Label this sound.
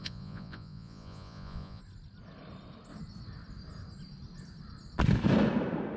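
rifle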